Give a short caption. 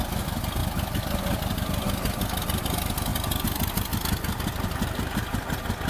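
Vintage tractor engines running. First comes an International 8-16 kerosene tractor's engine.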